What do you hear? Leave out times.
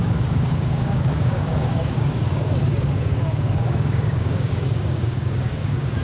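A steady, low-pitched rumble that holds level throughout, with faint, indistinct voices in the background.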